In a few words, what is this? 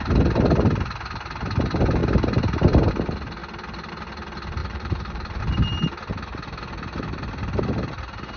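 truck engine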